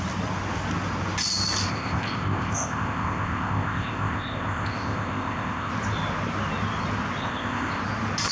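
Metal chains of a disc golf basket jangling as a disc hits them, twice: once about one and a half seconds in and again near the end, each a brief bright clash that rings on for a moment. Steady outdoor background, with a faint bird chirp.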